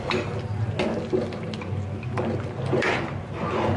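A utensil stirring soup in a non-stick wok: liquid sloshing over a steady low hum, with scattered clinks and knocks of the utensil against the pan. The sharpest knock comes about three seconds in.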